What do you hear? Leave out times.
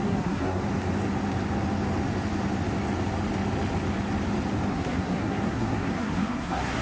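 Steady, loud vehicle and engine rumble with a low hum, like traffic or an aircraft's engines running.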